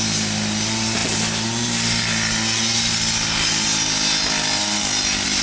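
An engine-driven spray rig running steadily, its pitch shifting slightly a couple of times, with the hiss of water spraying from a wand onto concrete.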